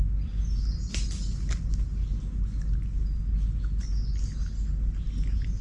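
Dry leaf litter crackling in short bursts as a lemur moves about close to the microphone, with high bird chirps in the background. A steady low rumble runs underneath.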